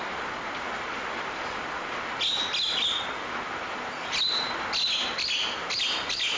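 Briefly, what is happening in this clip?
Javan myna calls.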